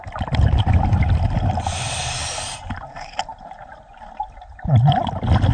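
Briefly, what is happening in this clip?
Scuba diver breathing through a regulator underwater: a sharp hiss on each inhalation.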